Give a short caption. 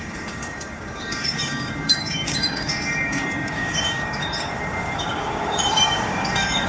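Several overlapping metallic ringing tones, like chimes, with light metal clicks and a few sharper knocks as steel parts are handled.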